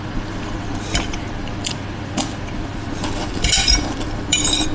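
Knife and fork clinking and scraping on a plate: a few sharp taps, the loudest about three and a half seconds in, then three short scrapes near the end.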